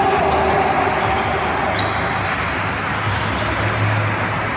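Handball match sounds in a reverberant sports hall: the ball bouncing on the court amid a steady hubbub of player and spectator voices.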